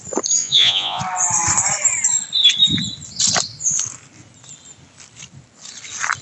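Small birds chirping in short high calls, with one longer wavering animal call, like a bleat, starting about half a second in and lasting about a second and a half.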